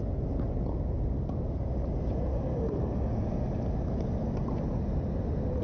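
A steady low rumble, with faint sharp knocks of a tennis ball being struck back and forth in a rally.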